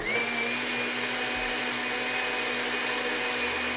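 NutriBullet blender motor running, blending chickpea flour and water into a thick batter. It spins up at the start to a loud, steady high-pitched whine and winds down near the end.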